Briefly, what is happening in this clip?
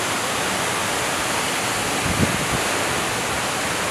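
Waterfall crashing into a rocky plunge pool: a steady, even roar of falling water.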